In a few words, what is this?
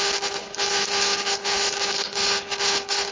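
screws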